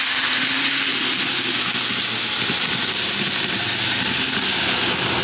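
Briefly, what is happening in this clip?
N-gauge model electric trains of the JR 485 and E653 series running on the rails: a steady motor hum under a hiss of wheels on track.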